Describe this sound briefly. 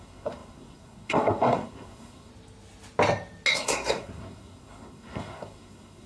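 Kitchen clatter from filling jars for canning: a metal ladle scraping and knocking in a cooking pot.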